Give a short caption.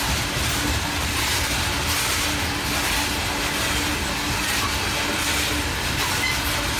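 Coal hopper cars of a freight train rolling past, a steady rumble of steel wheels on rail with irregular clicking over the rail joints.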